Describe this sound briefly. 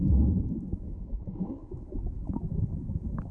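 Muffled underwater sound of a submerged camera: a continuous low churn of moving water with irregular knocks and bumps.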